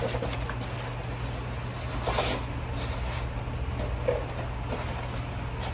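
Cardboard box and plastic wrap rustling and scraping as they are handled, in scattered bursts, the loudest about two seconds in.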